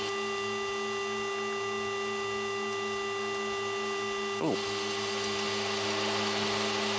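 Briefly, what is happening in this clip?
Steady drone in the cockpit of a Fairchild SA227 Metro twin turboprop on landing, made of several fixed low tones.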